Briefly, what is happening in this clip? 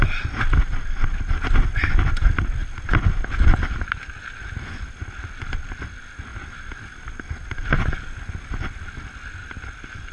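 Giant Trance 29 full-suspension mountain bike descending a dirt and rock trail.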